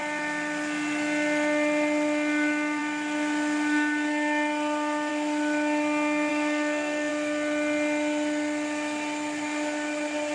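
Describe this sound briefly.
A 1325 CNC router's spindle whines steadily while its bit cuts grooves and scrollwork into a solid wood door panel.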